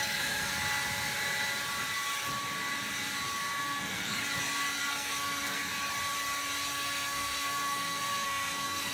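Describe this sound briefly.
DeWalt cordless leaf blower running steadily with a high whine.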